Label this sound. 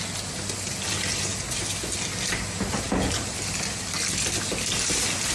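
dishwashing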